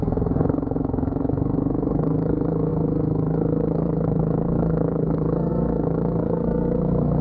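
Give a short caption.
Dirt bike engine running while riding a trail.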